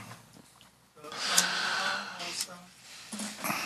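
A faint, low voice speaking quietly, with near-silent gaps before and after.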